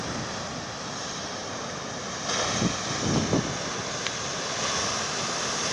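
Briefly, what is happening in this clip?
Ocean surf breaking and washing over a rocky shore in a steady rush.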